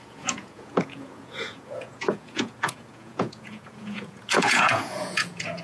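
Channel-lock pliers clicking and tapping against a metal hose clamp as it is worked along a rubber coolant hose, a scattering of single sharp clicks, with a louder scrape about four and a half seconds in.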